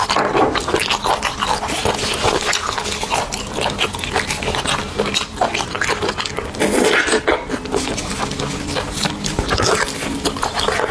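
Eating sounds of someone biting and chewing cooked beef bone marrow: many short, wet clicks and smacks, with a louder cluster about six and a half seconds in.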